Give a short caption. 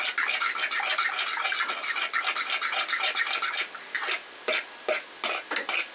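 Fork beating a raw egg in a plastic bowl.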